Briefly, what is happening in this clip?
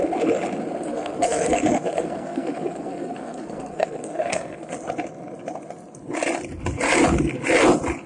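Skateboard wheels rolling steadily over asphalt.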